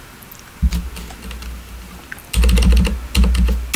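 Typing on a computer keyboard: a few scattered keystrokes about a second in, then a quicker run of key presses from about halfway through.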